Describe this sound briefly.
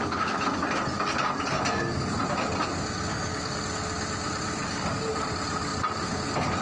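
Bulldozer's diesel engine running steadily with a high whine, with scattered knocks and clanks of steel track parts.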